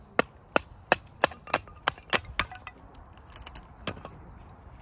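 A quick series of sharp knocks, about three a second and getting slightly faster, then a few softer, scattered knocks a little later.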